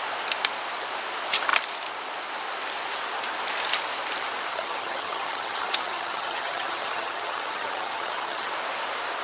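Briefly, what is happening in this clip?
Steady rush of flowing creek water.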